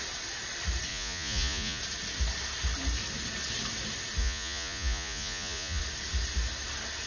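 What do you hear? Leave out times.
Kitchen faucet running into a stainless steel sink as raw chicken is rinsed and handled under the stream, with a few light knocks against the sink.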